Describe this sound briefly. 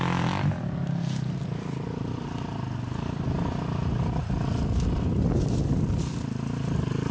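Dirt bike engine revving hard under load on a steep hill climb, its pitch rising and falling repeatedly as the throttle is worked.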